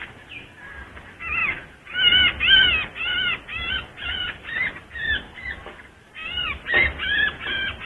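A caged bulbul giving harsh, repeated chattering calls, about two a second, in two bouts with a short break in the middle.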